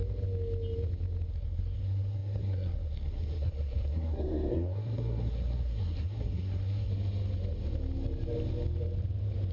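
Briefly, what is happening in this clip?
1979 Volkswagen Golf GTI's engine under race load, heard from inside the cabin as a loud low drone.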